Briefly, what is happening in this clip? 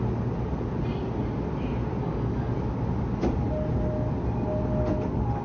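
Saikyo Line electric train at a station platform: a steady rumble of wheels and running gear.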